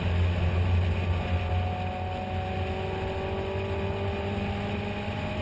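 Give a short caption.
Triumph TR4's four-cylinder engine pulling hard at racing speed, heard from the cockpit with wind rushing past.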